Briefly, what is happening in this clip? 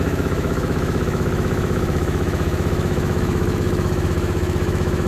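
Small single-cylinder stationary diesel engine running steadily at idle-like speed, just after being hand-cranked, turning a belt-driven meat grinder.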